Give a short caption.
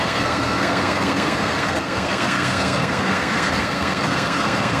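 Passenger train running at speed, heard from inside the carriage: a steady low rumble with a few brief louder swishes.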